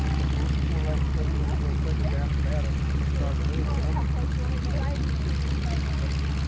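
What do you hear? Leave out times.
North American Harvard's Pratt & Whitney R-1340 Wasp radial engine running at low power with the propeller turning, as the aircraft taxis.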